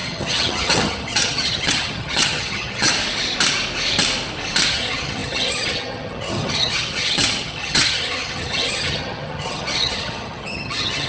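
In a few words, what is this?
clicks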